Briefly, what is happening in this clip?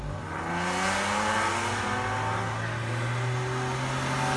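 Sports car engine at full throttle, heard from inside a car, accelerating hard through the gears. Its pitch climbs steadily.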